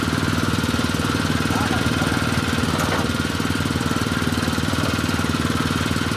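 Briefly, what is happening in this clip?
Coconut-shell peeling machine running.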